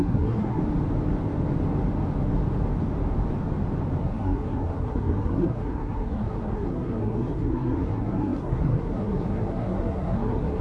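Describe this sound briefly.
A 2024 VW Golf R (Mk8) on the move: steady road and tyre rumble with the hum of its 2.0-litre turbocharged four-cylinder underneath.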